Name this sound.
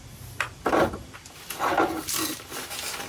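handling noise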